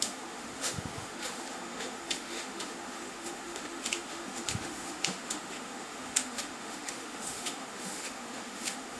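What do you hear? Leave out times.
Eating rice by hand from a stainless steel plate: fingers mixing and squeezing rice with scattered small clicks and wet squishes, along with chewing, over a steady background hum.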